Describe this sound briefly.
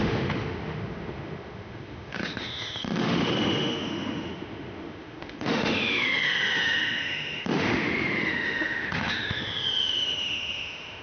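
Aerial firework shells bursting one after another, each a sharp bang with a long echoing rumble.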